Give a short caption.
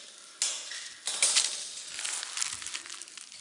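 Metal clinks, rattles and scrapes as pliers work the wires of a welded-wire fence panel lying on dry leaves. The sounds come in short irregular bursts.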